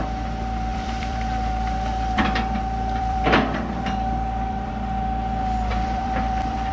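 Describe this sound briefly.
Hitachi EX120 long-arm excavator at work.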